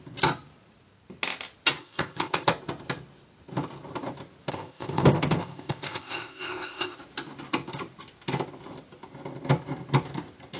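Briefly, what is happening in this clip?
Hand screwdriver working the screw on the metal expansion-slot bracket at the back of a steel desktop PC case: light irregular clicks and metal-on-metal scrapes with short pauses, as the bracket holding the graphics card is loosened.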